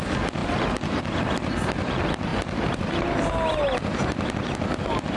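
Aerial fireworks display going off: a rapid, irregular string of bangs and crackles over a continuous low rumble.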